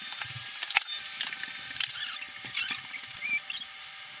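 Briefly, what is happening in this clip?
Adhesive tape and a flexible ribbon connector being slowly peeled off the glass of a small LCD screen: irregular crackling and ticking from the adhesive letting go, with a few short squeaks.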